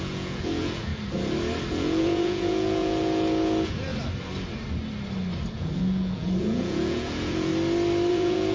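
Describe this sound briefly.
Car engine heard from inside the cabin, its pitch repeatedly rising and falling as it revs up and drops back over a steady low rumble.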